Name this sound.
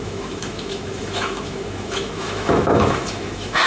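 handling noise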